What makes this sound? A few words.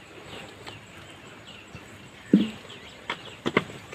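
ambience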